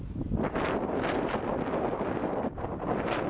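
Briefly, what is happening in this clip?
Wind rushing over the microphone of a camera riding on a moving bicycle: a loud, low rumble that swells in gusts.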